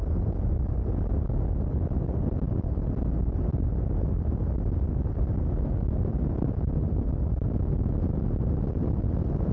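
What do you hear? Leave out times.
Steady wind rush over the microphone, with the engine of a 2022 Triumph Tiger 1200 three-cylinder motorcycle running underneath at an even cruising speed.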